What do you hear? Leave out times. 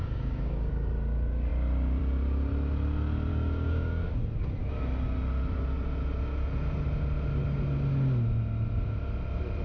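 Suzuki V-Strom 650 XT's V-twin engine running on the move, its pitch rising and falling as it accelerates and shifts gears, over a steady rush of noise.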